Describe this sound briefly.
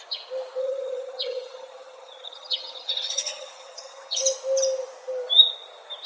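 Outdoor dawn birdsong: several songbirds chirping, trilling and whistling in short phrases.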